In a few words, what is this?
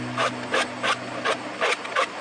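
saw file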